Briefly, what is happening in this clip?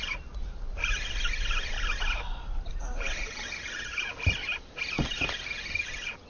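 Piscifun Carbon X spinning reel being cranked in spurts.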